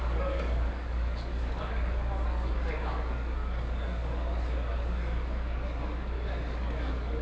Yilan Station, Taiwan - On the platform
On the platform waiting for the train, Station broadcast messages, Trains arrive at the station, Binaural recordings, Zoom H4n+ Soundman OKM II
Yilan County, Taiwan, 8 November 2013, 12:03